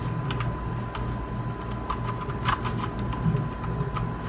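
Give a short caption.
3x3 Rubik's cube turned by hand: quick, irregular plastic clicks as the layers are twisted, faint.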